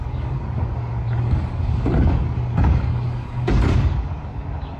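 Autocar WXLL McNeilus front-loader garbage truck running with a steady low engine hum, broken by a few loud bangs about two, three and four seconds in.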